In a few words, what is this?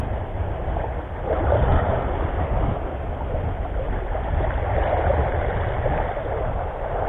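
wind and waves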